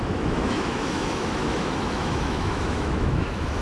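Surf breaking against the rocks below, mixed with wind buffeting the microphone: a steady, loud rushing noise.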